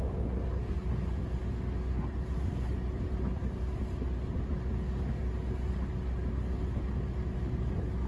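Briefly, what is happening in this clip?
Motorboat running steadily under way: an even engine drone with a low rumble, mixed with wind on the microphone and water noise.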